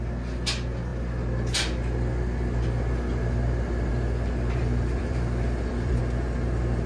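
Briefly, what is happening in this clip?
Friedrich window air conditioner running with a steady low hum and blower noise, with a few sharp clicks along the way.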